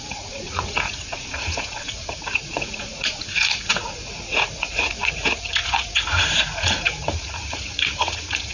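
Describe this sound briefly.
Close-up eating sounds: chewing and crunching of hand-fed mouthfuls of rice with crisp fried bits mixed in, with many short crisp crackles and mouth clicks at irregular intervals.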